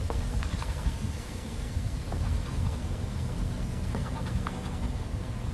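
A coin scraping the silver coating off a paper scratch-off lottery ticket, a faint scratching with scattered light ticks over a low rumble.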